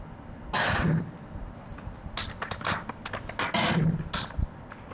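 Computer keyboard keys clicking in a quick irregular run of taps, about two to four seconds in. There are also two louder rushes of noise, each about half a second long, one near the start and one in the middle.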